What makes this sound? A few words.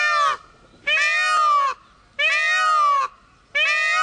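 peacock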